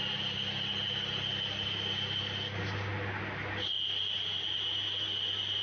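CNC lathe turning a metal pin: spindle running with a low hum while the tool cuts, over a high steady whine that breaks off about two and a half seconds in and comes back about a second later.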